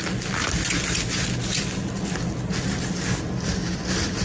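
Plastic bubble wrap crinkling as it is handled, a scatter of crackles in the first couple of seconds that then thins out, over a low steady hum.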